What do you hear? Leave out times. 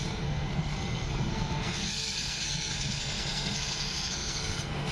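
WAP-7 electric locomotive and its passenger coaches pulling slowly out of a station past the listener: a steady rumble of wheels on rail.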